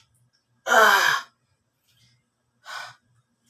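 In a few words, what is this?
breathing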